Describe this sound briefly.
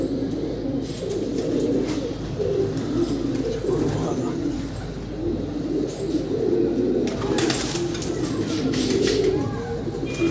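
A loft of fancy pigeons cooing continuously, many birds' coos overlapping into a steady burbling chorus, with a few scattered clicks.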